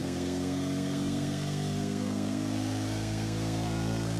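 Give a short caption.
Royal Enfield Meteor 350's single-cylinder engine running hard on a chassis dyno through a Scorpion stainless-steel slip-on exhaust. Its pitch climbs steadily.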